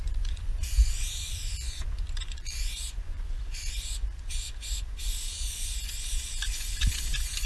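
Aerosol spray-paint can hissing in bursts as lines are sprayed onto a truck's metal panel, breaking off for moments between strokes, over a low rumble.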